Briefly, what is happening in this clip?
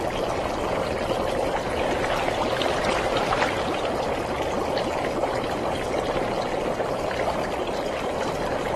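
Bath water running and trickling steadily, with a fine crackle of small pops throughout.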